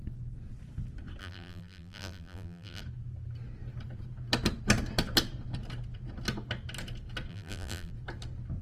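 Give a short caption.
Small metal hardware clicking and ticking as hands thread a nut onto a bolt by hand, in irregular clusters of light clicks.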